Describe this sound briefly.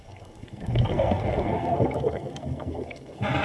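Underwater breathing through a scuba regulator.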